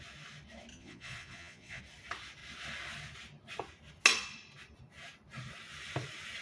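A utensil scraping around the inside of a cooking pot in repeated strokes, with one sharp ringing clink against the pot about halfway through.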